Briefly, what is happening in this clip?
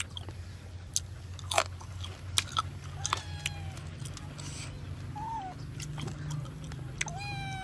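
Close-up eating sounds: sharp crunches and mouth clicks of biting and chewing crisp grilled pig head, many times over.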